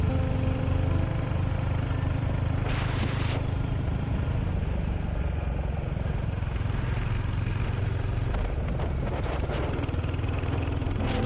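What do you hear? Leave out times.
Royal Enfield Hunter 350's single-cylinder engine running under way, mixed with a steady rush of wind on a helmet-mounted camera.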